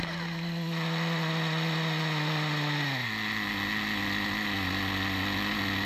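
Small two-stroke nitro glow engine of an RS4 3 radio-controlled car idling with the car at rest, a steady buzz that settles to a lower idle speed about three seconds in.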